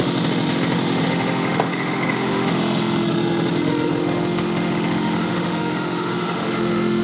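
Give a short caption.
Yamaha YL2C 100 Trailmaster's single-cylinder two-stroke engine catching on the kick-start and running steadily, with a new magneto-side crankshaft seal fitted to cure an air leak.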